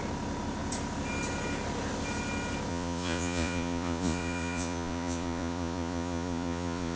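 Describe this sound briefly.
Bus engine and running gear heard from inside the passenger deck, steady.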